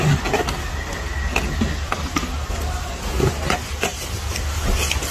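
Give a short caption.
Scattered light taps, clicks and rustles as a young macaque grips and shifts a rubber balloon on leaf-littered ground.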